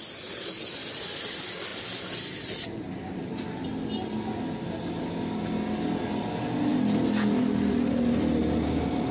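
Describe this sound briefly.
Compressed-air water spray hissing steadily from a pneumatic air washing gun, with a few brief breaks.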